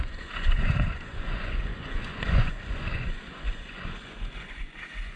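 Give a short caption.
Wind rushing over a helmet camera's microphone, mixed with the steady hiss of sliding on groomed snow.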